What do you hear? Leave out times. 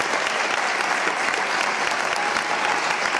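Audience applause that breaks out suddenly and carries on steadily.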